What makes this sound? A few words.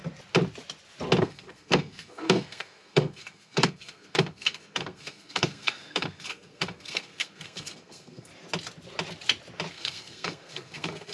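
clamps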